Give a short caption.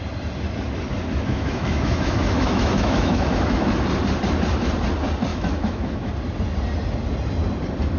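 Freight train's autorack cars rolling past close by: a steady rumble of steel wheels on rail with clickety-clack over the joints, swelling louder several times as cars go by.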